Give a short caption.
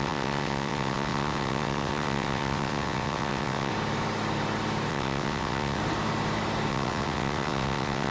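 Scania L113CRL bus's rear-mounted 11-litre six-cylinder diesel engine idling steadily, heard from inside the saloon, with no revving or gear changes.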